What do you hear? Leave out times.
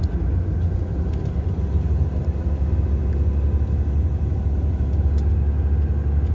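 Car driving along an open road, heard from inside the cabin.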